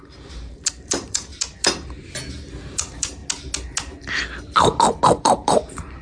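Short, sharp clicks in four quick runs of three to five, about four a second. The last run, about four and a half seconds in, is fuller and lower.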